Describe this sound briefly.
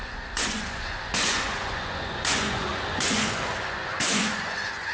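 A huge flock of snow geese calling in flight, a dense, constant clamor of honking.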